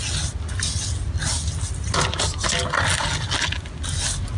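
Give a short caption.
Hands rubbing coarse salt over whole fish in an aluminium bowl.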